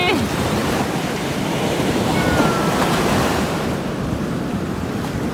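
Black Sea surf: small waves breaking and washing up over a sandy beach in a steady rush. A single high voice is held for about half a second at the very start.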